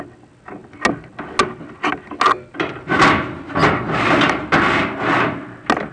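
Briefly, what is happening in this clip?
Chimney inspection camera and its rods scraping and knocking inside a prefab fireplace's metal flue as the camera is pushed along.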